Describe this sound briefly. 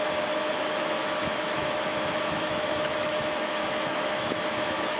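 Steady whir of a running fan, with a constant humming tone in it and no change in level.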